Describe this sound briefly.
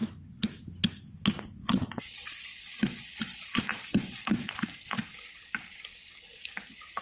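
Stone pestle pounding cashew nuts in a small stone mortar.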